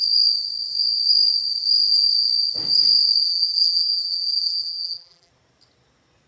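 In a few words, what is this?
cricket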